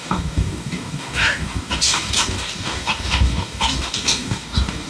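Small dog panting, with soft thumps as it hops down carpeted stairs.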